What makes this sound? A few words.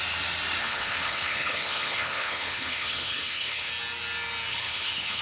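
angle grinder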